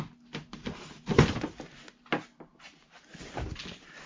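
Honda Pioneer 700 door with a soft fabric upper being worked open by hand: a string of clicks and knocks, the loudest about one and a half seconds in, then duller thuds near the end.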